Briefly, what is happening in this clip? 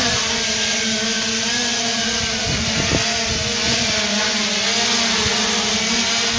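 3DR Solo quadcopter's motors and propellers running steadily as it climbs and flies off after takeoff: a layered whining hum whose pitch wavers slightly.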